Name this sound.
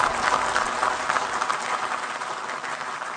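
applause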